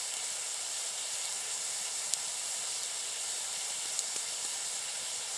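Water in a birch bark bowl at a rolling boil around a fire-heated stone, a steady hiss of bubbling with a few faint ticks.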